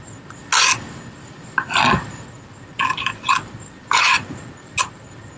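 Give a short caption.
A small flat trowel scraping and spreading wet tile mortar over a concrete stepping stone, in short separate strokes, about half a dozen, with pauses between them.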